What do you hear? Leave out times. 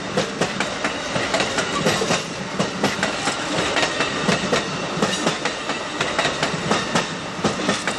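Amtrak Silver Star passenger cars passing close at speed, their wheels clattering over the rail joints in a rapid clickety-clack.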